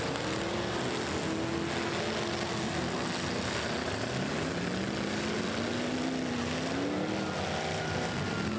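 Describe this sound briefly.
Several demolition-derby truck engines running and revving hard at once, their pitches rising and falling and overlapping without a break.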